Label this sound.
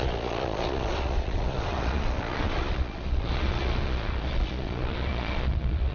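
jet airliner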